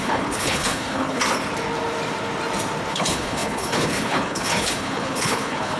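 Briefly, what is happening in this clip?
A Duplo sheet collator feeding a Rilecart booklet stitcher, running with a steady mechanical hum and a faint whine.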